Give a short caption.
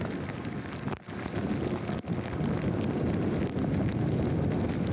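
Loud, steady wind and rain rushing over the microphone of a Sur-Ron electric dirt bike riding at speed through pouring rain, with tyre hiss on the wet road. A faint whine drifts slightly up and down in pitch underneath.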